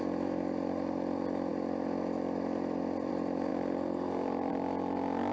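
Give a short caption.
Quad bike (ATV) engine running steadily under load while towing a train of sleds over snow.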